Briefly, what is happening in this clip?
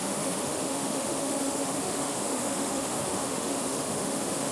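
Two-strand billet continuous casting machine and its roller tables running in a steel plant: a loud, steady, dense hiss of machinery with a faint low hum underneath, with no breaks.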